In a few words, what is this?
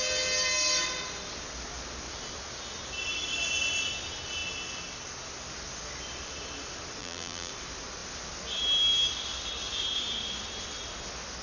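whiteboard eraser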